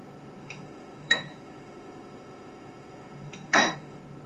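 Two light clinks of a spatula against a flat tawa griddle, each with a brief ring, about a second in and a louder one near the end, each with a faint tick just before it; near silence between them.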